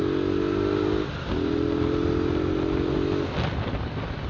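Motorcycle engine pulling steadily as the bike speeds up, heard from the rider's seat; the engine note drops out briefly about a second in, then comes back. About three and a half seconds in it gives way to a rushing wind noise on the microphone.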